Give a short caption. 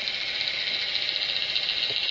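Underwater ambient noise picked up by a camera in its housing: a steady, high-pitched crackling buzz.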